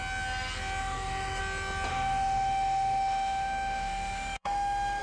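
Steady high-pitched whine of a hydraulic pump working a dump trailer's lift cylinders, over a low engine rumble. The sound breaks off for an instant near the end.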